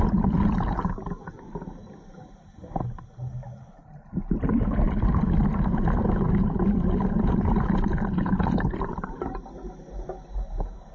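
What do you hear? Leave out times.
Scuba diver breathing underwater through an open-circuit regulator, about four breaths in all.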